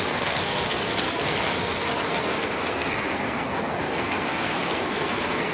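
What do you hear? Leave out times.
A car driving at steady speed: a constant hum of tyres and engine on the asphalt, with no changes or sudden sounds.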